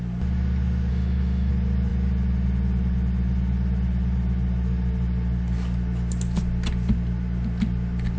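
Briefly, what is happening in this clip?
Computer keyboard typing.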